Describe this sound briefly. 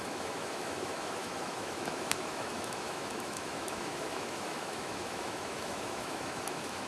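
Wood fire crackling with scattered sharp pops.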